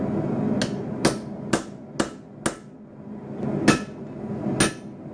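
Ball-peen hammer striking a steel punch to drive a hole through a red-hot steel knife guard on an anvil: five quick ringing blows about two a second, a short pause, then two more.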